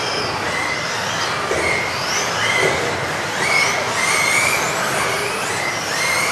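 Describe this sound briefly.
Several electric RC off-road race cars lapping a track: high motor whines that rise and fall over and over as they accelerate and brake, over a steady hiss of tyres on the floor. There are a few short knocks, and the hall adds echo.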